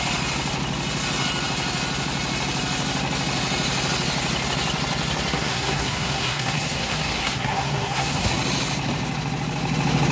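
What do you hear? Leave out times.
Homemade band sawmill running and sawing old teak: a steady machine drone.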